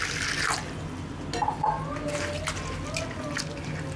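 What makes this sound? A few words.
water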